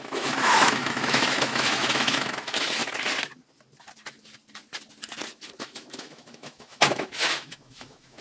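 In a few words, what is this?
raking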